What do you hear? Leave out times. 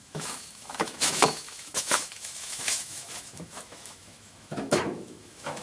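Footsteps crunching and rustling through dry bamboo leaves.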